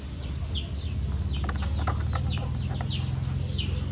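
Birds peeping: short, high chirps that fall in pitch, repeating about twice a second over a steady low hum, with a few light clicks in the middle.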